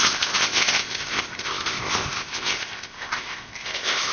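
Parchment paper pulled from its box, torn off against the box's cutting edge, and handled: a dense, irregular crinkling and rustling of stiff paper.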